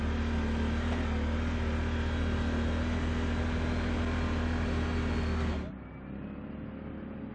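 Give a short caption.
Can-Am ATV engine running at a steady low speed, heard from on board, its pitch hardly changing.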